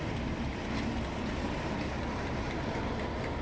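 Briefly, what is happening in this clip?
A train of coaching stock rolls slowly past on the rails.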